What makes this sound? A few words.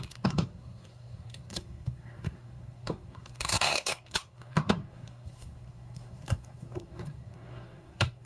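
sticky tape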